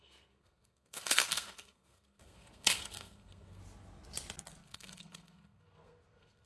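A crisp methi khakhara (thin roasted wheat flatbread) snapping and crackling as it is broken by hand: a crackly break about a second in, the loudest sharp snap about two and a half seconds in, then smaller crackles as the pieces are broken further. The crackle is the sound of its dry, crispy, crunchy texture.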